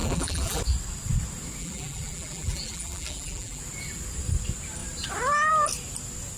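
A kitten meows once, a single call that rises and then falls, about four and a half seconds in. Before it come a few faint scrapes and taps of its claws on tree bark.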